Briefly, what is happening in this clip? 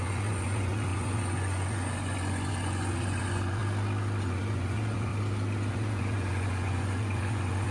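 Swaraj 855 tractor's three-cylinder diesel engine running steadily at about 1800 rpm under load, pulling a disc harrow.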